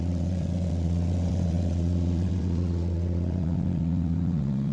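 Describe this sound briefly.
Supercharged V8 of a Pro Street Chevrolet Malibu idling loud and steady through its side-exit exhaust just after being started.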